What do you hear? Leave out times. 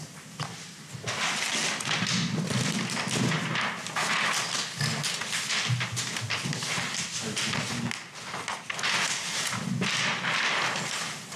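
Large paper plan sheets rustling and crinkling as they are lifted and flipped over on an easel, picked up close by a handheld microphone.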